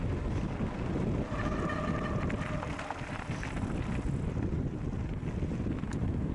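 Wind buffeting the microphone and the rumble of mountain-bike tyres rolling fast over gravel, with a brief whine about a second in and a few light clicks near the end.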